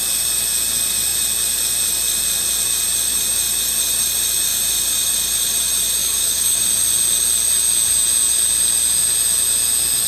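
Surgical power drill running steadily, driving an 8 mm cannulated reamer over the guide pin into the femoral head: an even, high-pitched whine as it cuts through hard, dense bone.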